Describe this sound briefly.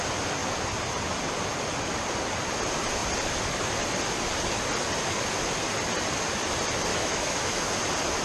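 River water rushing over rocks and a low-water crossing: a steady, loud, even rush.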